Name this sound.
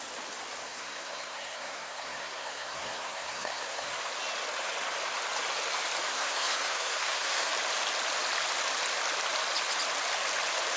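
stream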